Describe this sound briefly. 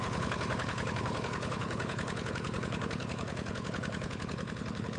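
Kubota two-wheel walking tractor's single-cylinder diesel engine running steadily under load with a fast, even beat as it ploughs through wet paddy mud.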